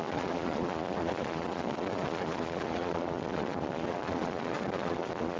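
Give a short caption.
Steam-hauled train running at speed, heard from an open carriage window: a steady rush of wind over the microphone mixed with the running noise of the train on the rails.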